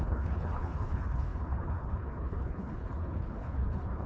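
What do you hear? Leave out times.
Steady low rumble of wind buffeting the microphone outdoors.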